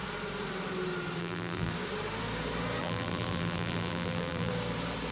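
Truck engine running steadily, its hum growing heavier about one and a half seconds in as the crane is worked, with a faint gliding whine.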